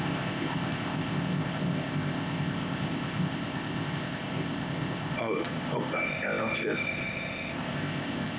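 Multimeter continuity beeper: a short chirp about five and a half seconds in, then a steady beep lasting about a second and a half as the probes bridge a zero-ohm jumper on the drum motor's circuit board, showing the connection is good. A steady low hum runs underneath.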